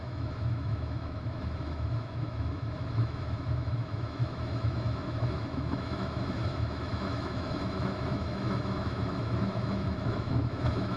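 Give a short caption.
Wind and road noise on a microphone mounted on a bass boat towed on its trailer behind a pickup truck: a steady low rumble with wind rush.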